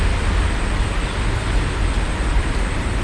cologne, stadtgarten, soundmap, venloerstrasse
stereofeldaufnahmen im september 07 mittags
project: klang raum garten/ sound in public spaces - in & outdoor nearfield recordings
stadtgarten park, venloerstrasse